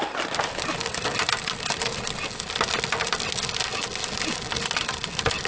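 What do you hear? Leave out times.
Split logs burning in a steel wood stove with its door open, crackling with irregular sharp pops of varying loudness.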